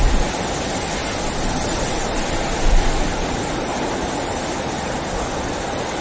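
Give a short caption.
Blizzard wind blowing steadily with a rushing hiss.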